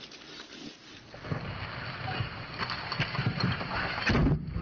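Old brick garden wall collapsing as it is pushed over by hand: a rising crash of bricks and mortar falling and breaking, with bricks knocking together, building from about one and a half seconds in to a heaviest thud near the end. The bricks and mortar are in a poor, unstable state and give way easily.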